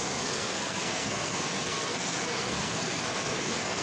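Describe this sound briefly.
Steady rush of a fast-flowing river running over rocks.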